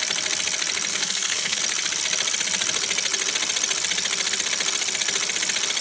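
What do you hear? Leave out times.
A 1920s Pathé 9.5mm home-movie projector, hand-cranked, running film with a fast, even mechanical clatter.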